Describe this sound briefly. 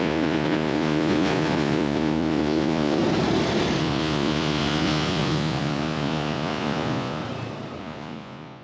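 Street traffic noise, a steady hiss of passing vehicles.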